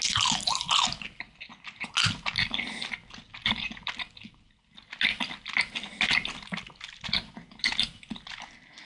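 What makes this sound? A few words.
candy wrapper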